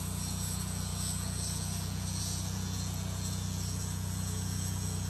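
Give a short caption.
Stick welding on steel: the continuous crackling hiss of the arc over the steady drone of a running engine.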